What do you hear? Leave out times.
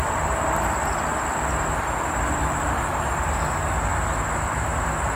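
Steady outdoor background noise: a low rumble with a constant thin high-pitched tone over it, and no distinct events.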